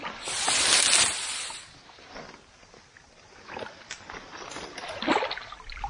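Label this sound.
rustling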